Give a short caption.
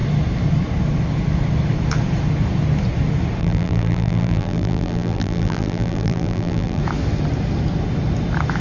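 Wire whisk beating a marinade in a plastic mixing bowl.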